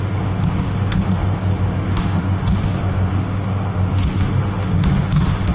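Scattered computer mouse and keyboard clicks over a steady low hum, with the sharpest click about five seconds in.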